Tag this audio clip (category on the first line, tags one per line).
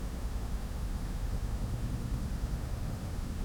Soundscapes > Nature
alice-holt-forest
artistic-intervention
data-to-sound
modified-soundscape
natural-soundscape
nature
raspberry-pi
soundscape
weather-data